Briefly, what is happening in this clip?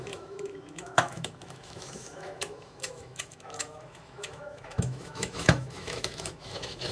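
A pizza-cutter wheel rolling through a baked pizza's crust in a metal baking tray.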